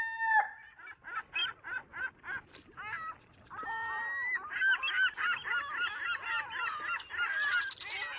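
Birds calling: a held call at the start, then short repeated calls that thicken into many overlapping calls from about three and a half seconds in.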